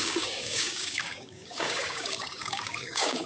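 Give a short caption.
Shallow water in a flooded field sloshing and splashing in irregular bursts, as it is waded through or stirred.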